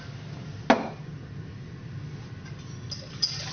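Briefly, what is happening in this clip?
A small glass and a steel saucepan clinking while white wine and white wine vinegar are tipped into the pot.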